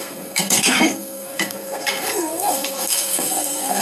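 A metal spoon clinking and scraping against a flat chapati pan as a chapati is turned, with a few sharp clicks about a second in, over faint sizzling of the cooking chapati.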